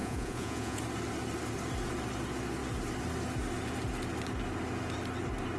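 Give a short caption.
Shrimp, spaghetti and garlic sizzling in olive oil in a frying pan, a steady crackling hiss with a few sharp ticks.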